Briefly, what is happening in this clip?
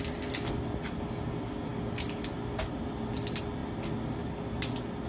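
Hands picking over a cooked Dungeness crab: scattered small clicks and snaps of shell as the gills and innards are cleaned out of the body, over a steady low hum.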